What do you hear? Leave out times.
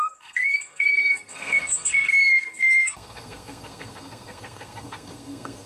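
Cairn terrier whining during whelping: a string of short, high-pitched cries, several of them gliding down in pitch.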